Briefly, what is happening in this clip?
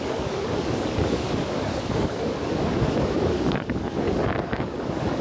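Strong wind buffeting the microphone over the rush of heavy breaking surf.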